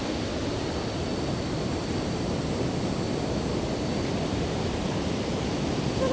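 Steady rush of water pouring over a waterfall, an even hiss and roar with no break.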